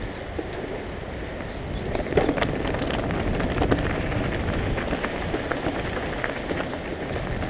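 Mountain bike rolling fast down a rocky dirt singletrack: wind rushing over the microphone, tyres crunching over gravel and stones, and scattered clicks and rattles from the bike, busiest about two to four seconds in.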